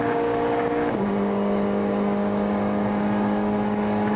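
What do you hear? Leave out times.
Rally car engine heard from inside the cabin.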